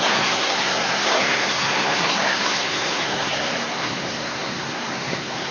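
Steady rushing water of a mountain stream, cutting off suddenly near the end.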